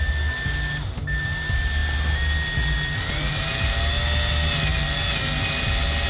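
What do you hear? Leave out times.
Cordless drill spinning a bit into half-inch PVC pipe.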